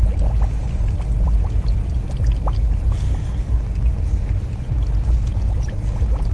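Engine coolant being poured from a gallon jug into a car's cooling system, over a steady low rumble with a few small clicks.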